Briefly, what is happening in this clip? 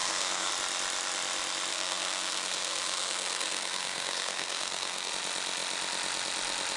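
Electric airsoft Gatling minigun running.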